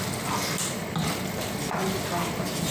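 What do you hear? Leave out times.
Noodles being stirred and tossed in a frying pan over a faint steady sizzle.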